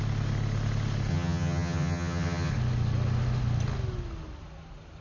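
An off-road vehicle's engine running steadily with a low hum, then winding down and dying away about four seconds in.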